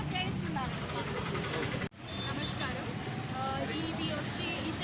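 People speaking over crowd chatter, with a sudden break in the sound about one and a half seconds in.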